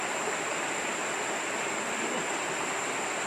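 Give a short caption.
Shallow river rushing over a rocky riffle: a steady, even rush of water.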